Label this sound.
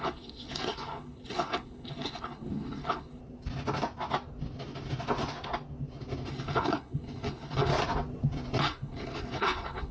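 knife chopping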